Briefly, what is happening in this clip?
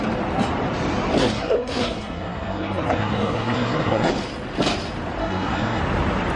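A Tatra KT4 articulated electric tram passing close by. Its wheels clack several times over rail joints and crossings over a steady rolling rumble, with a thin steady whine from the running gear.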